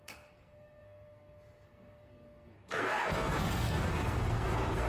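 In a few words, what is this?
motorcycle engine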